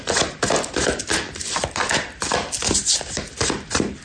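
A deck of tarot cards being shuffled by hand: a quick, irregular run of card clicks and slaps, several a second.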